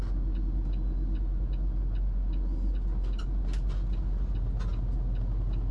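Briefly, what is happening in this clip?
Semi-truck's diesel engine running under way, with road noise: a steady, loud low rumble and engine hum. A few light clicks and knocks come through it now and then.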